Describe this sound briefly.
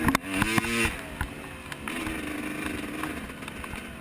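Off-road motorcycle engine revving up and down over rough ground, with knocks and rattles throughout.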